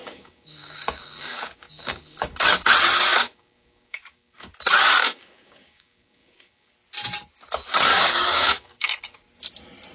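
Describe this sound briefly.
Cordless drill-driver running in short bursts against a chainsaw's body, with about four runs.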